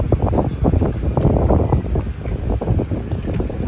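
Wind buffeting the microphone of a hand-held camera carried while walking, a constant low rumble broken by frequent irregular rustles and knocks from handling.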